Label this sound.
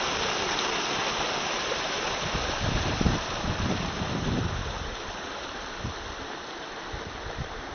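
stream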